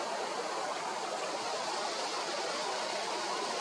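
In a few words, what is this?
ambient noise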